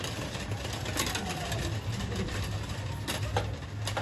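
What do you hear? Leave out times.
A row of large metal prayer wheels being spun by hand one after another, rumbling steadily on their spindles with a few sharp knocks.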